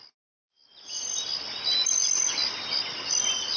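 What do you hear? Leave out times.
Steady, rapid, high-pitched chirring typical of crickets.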